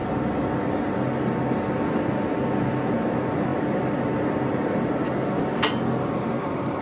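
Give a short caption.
Electric air blower of a blacksmith's coal forge running with a steady hum and rush of air, with a few faint tool clinks.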